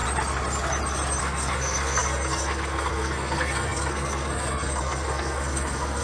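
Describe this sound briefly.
Heavy diesel earthmoving machinery running steadily at work, a loud, even engine drone with a deep low end.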